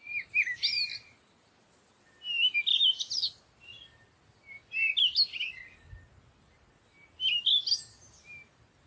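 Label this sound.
bird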